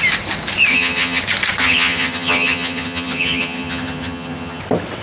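A bird chirping, five short calls about a second apart, over faint rapid ticking and a faint high steady whine. A single sharp knock near the end.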